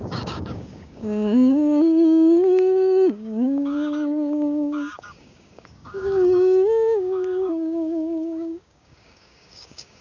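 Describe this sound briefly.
A woman's voice singing wordless phrases unaccompanied, sliding up into notes and holding them.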